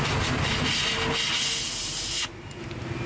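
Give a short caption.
Gas brazing torch hissing.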